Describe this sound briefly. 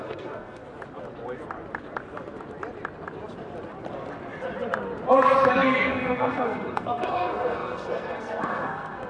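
People's voices in a large hall.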